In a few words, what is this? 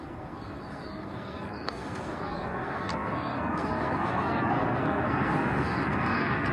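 jet airliner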